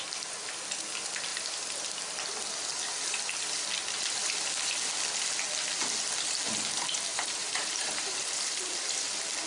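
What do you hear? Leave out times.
Sliced onions frying in hot oil in a kadhai.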